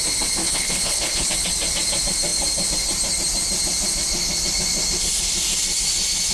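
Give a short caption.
Outdoor ambience.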